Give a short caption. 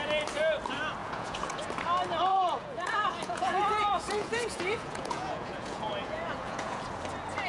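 Indistinct talk and chatter of several people, with a few light knocks mixed in.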